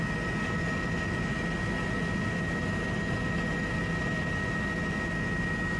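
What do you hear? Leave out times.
Tour helicopter in steady flight, heard from inside the cabin.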